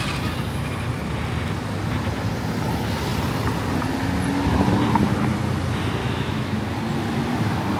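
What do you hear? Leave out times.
City road traffic.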